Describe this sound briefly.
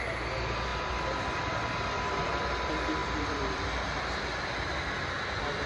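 Background chatter of a crowded exhibition hall, with HO-scale model trains running on a club layout.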